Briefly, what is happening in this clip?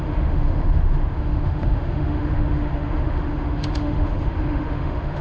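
Steady rolling noise of a bicycle on the move: tyres on pavement and wind on the bike-mounted microphone, with a wavering low hum and a few faint clicks.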